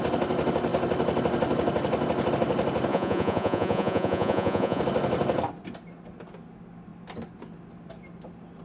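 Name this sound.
sewing machine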